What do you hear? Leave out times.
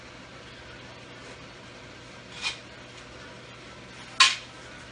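Packed lunchbox shaken hard by hand.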